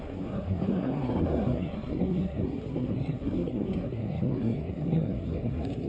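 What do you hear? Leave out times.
Wind buffeting the microphone of a chest-mounted action camera on a moving mountain bike, with the rumble of the tyres on pavement.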